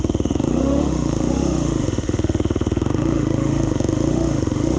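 Dirt bike engine running under load as it is ridden, the revs rising and falling several times.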